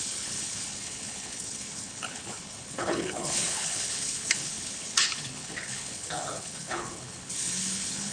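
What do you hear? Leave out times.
Garlic sizzling in butter and olive oil in a pan, with scattered short clicks.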